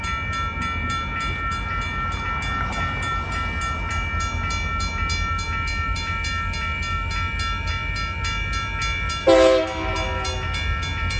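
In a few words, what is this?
train horn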